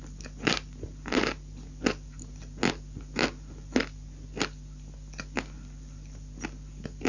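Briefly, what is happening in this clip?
Close-miked biting and chewing of dry white chalk chunks: sharp crunches of pieces snapping between the teeth.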